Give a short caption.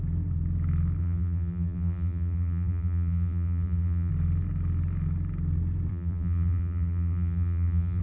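Personal watercraft engine running at a steady cruising speed, a deep, even drone.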